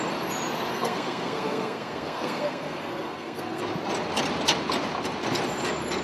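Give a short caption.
City street traffic.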